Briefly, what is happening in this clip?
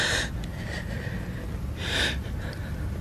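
A man sobbing: short, sharp gasping breaths, about six of them, the first the loudest and the rest coming further apart.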